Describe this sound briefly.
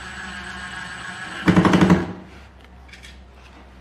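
Milwaukee M12 cordless impact driver driving a screw.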